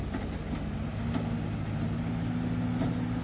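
Truck's diesel engine running steadily.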